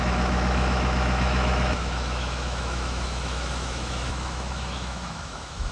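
Engine of a Ford F-450 pickup carrying a truck camper, running steadily as it drives off. It steps down in loudness about two seconds in, then fades away as the truck moves off.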